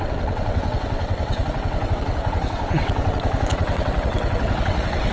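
Motorcycle engine running at low revs with a steady, even beat.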